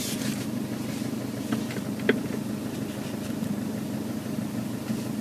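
Low, steady hum inside a vehicle cabin, with a few faint clicks about one and a half seconds in.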